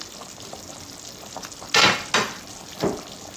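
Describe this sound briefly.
Thick curry gravy simmering on low heat in a nonstick pot with a steady low hiss. Browned chicken pieces are dropped in with a few scattered knocks and plops.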